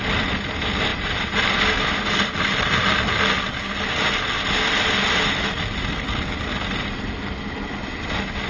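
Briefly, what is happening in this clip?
Touring motorcycle riding a mountain road, heard from a helmet-mounted camera: the engine runs steadily under a rush of wind.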